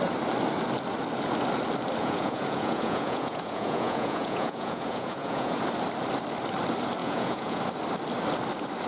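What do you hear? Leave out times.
Heavy rain pouring onto flooded ground and puddles: a dense, steady hiss of drops splashing into standing water.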